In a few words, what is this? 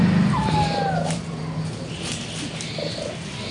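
cat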